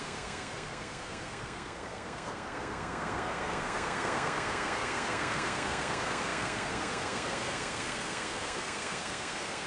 Sitting on the beach, The sound of the waves at night, Zoom H6 M/S
Taitung City, Taitung County, Taiwan, 16 January 2014